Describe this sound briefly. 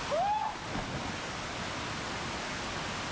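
Rushing water of a cascading waterfall spilling into its pool, a steady hiss throughout.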